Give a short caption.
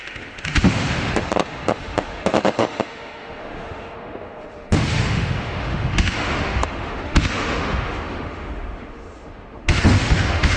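Aerial fireworks shells launching and bursting in a series of sharp bangs, with quick runs of crackling pops and stretches of hiss between them.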